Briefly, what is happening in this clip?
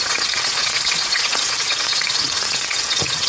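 Sliced onions, freshly added to hot oil in a stainless steel skillet, sizzling steadily as they fry.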